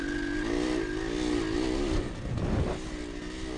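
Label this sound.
motorcycle engine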